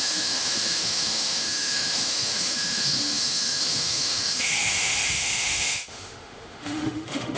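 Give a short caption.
Belt grinder running with a steady hiss and a faint whine while a wooden handle is ground against its contact wheel.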